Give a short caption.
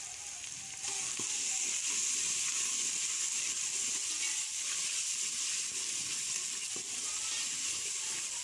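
Chopped onions, tomatoes and green chillies sizzling as they fry in an aluminium pot, stirred with a steel ladle that scrapes and clinks against the pot.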